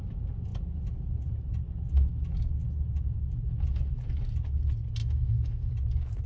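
Steady low rumble with scattered light clicks and knocks, one louder knock a little under two seconds in.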